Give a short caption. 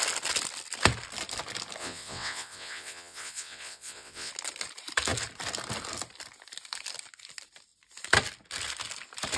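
Foil and plastic candy wrappers crinkling and crackling as they are unwrapped and handled by hand.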